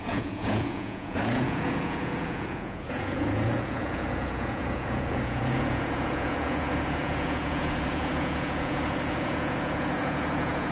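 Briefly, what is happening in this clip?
Diesel engine of a Kirovets articulated tractor working hard under load as it pulls on a tow cable hitched to a container semi-trailer. The engine note is loud and steady.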